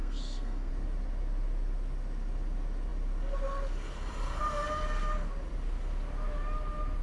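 Jeep Wrangler Rubicon crawling up a slickrock ledge, its engine a steady low rumble. A high squealing whine comes and goes a few times in the middle.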